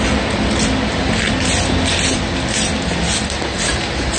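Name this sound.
grooming blade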